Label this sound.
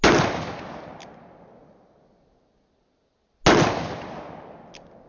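revolver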